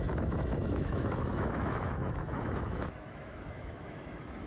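Heavy wind buffeting the microphone over the sound of a lorry passing close by. It cuts off suddenly about three seconds in, leaving quieter steady road and wind noise as another lorry approaches in the distance.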